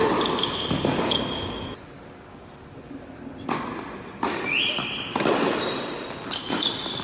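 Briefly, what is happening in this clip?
Tennis rally on an indoor hard court: sharp racket-on-ball strikes and ball bounces echoing in the hall, with short high squeaks of sneakers on the court surface.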